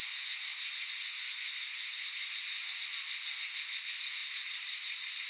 Soundscapes > Nature
Cicada - Cigales - South of France
Recorded nearby Toulon, sounth of France.